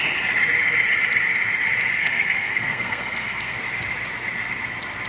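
HO-scale model passenger train running past on its track: a steady whirring hum of its motor and wheels on the rails, fading as the coaches pull away, with scattered light clicks.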